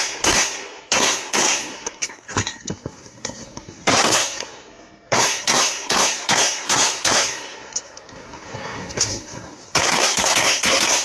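Single-stack competition pistol firing in quick strings of shots, about eighteen in all, with short pauses between the strings while a timed IPSC stage is shot.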